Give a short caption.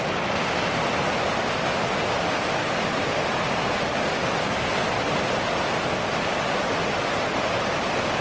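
Steady rushing of a river in spate, its floodwater running loud and unbroken.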